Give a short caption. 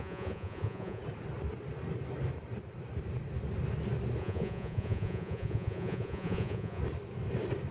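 Norfolk Southern freight train's double-stack container well cars rolling steadily past close by: a continuous rumble of steel wheels on rail.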